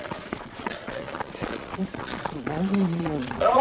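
Voices talking quietly, under a scatter of irregular clicks and knocks. A voice comes up more clearly past the middle.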